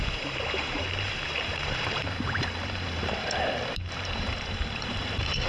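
Small boat's outboard motor running steadily, with water and wind noise over it; a single sharp click about three and a half seconds in.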